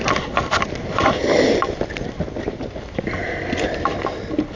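Handling noise from a white plastic fish lip-grip holding a striped bass: several sharp clicks and knocks in the first two seconds, then quieter rustling.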